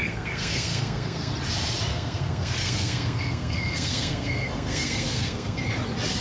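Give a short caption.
Outdoor ambience.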